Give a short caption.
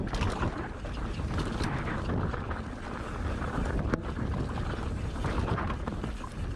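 Wind buffeting the microphone of a camera on a moving mountain bike, with the tyres rolling over a loose dirt trail and a few sharp knocks and rattles from the bike.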